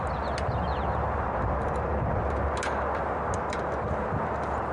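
Screwdriver working the terminal screws of a single-pole contactor as the wires are tightened down: faint small clicks and scrapes, with one sharper click about three seconds in, over a steady background hiss and low hum.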